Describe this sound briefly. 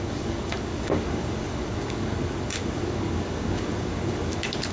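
Plastic wrapping on a game's cardboard token sheets being picked at and torn open with fingers.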